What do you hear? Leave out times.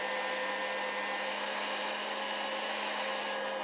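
Electric heat gun shrinking heat-shrink tubing over soldered motor leads. Clicks and knocks come first as the gun and its cord are handled.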